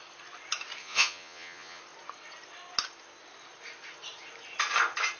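A steel spoon clinking against a glass bowl and plate while sprouted lentils are scraped out and spread: a few separate sharp clinks, then a short cluster of clatter near the end.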